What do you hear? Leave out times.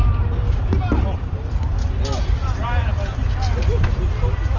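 Scattered voices of players and spectators across a youth baseball field, over a steady low wind rumble on the microphone.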